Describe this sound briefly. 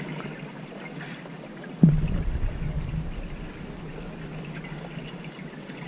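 Muffled underwater ambience picked up by a submerged camera: faint water noise with scattered small clicks.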